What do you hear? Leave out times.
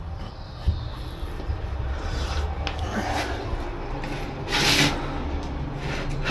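Hexagon tiles being handled and pressed into tile adhesive: quiet scraping and rubbing with a few light knocks.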